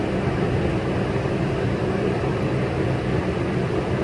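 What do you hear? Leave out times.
Diesel semi-truck engine idling steadily, an even low hum with no revving or change in pitch.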